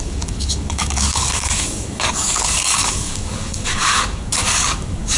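Metal spoon digging and scraping through white granular powder in a clear plastic tub, a run of short, irregular scraping strokes with small clicks, heaviest in the first half and then in a few separate strokes.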